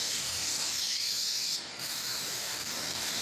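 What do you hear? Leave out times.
Steady, loud din of toilet-paper and kitchen-towel converting machinery running: a constant high hiss over a low hum.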